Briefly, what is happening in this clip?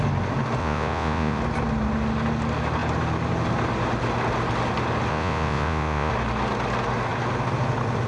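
Heavy rain hitting a car's roof and windshield, heard inside the moving car, over the car's engine hum, whose pitch rises and falls as the car speeds up and slows.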